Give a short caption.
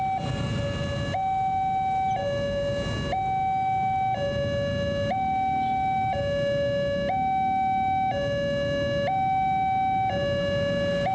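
Railway level crossing warning alarm sounding its two-tone chime, alternating steadily between a higher and a lower tone: the crossing is closed for an approaching train. The low rumble of waiting motorcycles and cars lies underneath.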